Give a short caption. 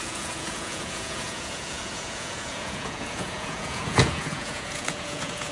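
Shark ION 750 robot vacuum running steadily as it drives down a cardboard ramp.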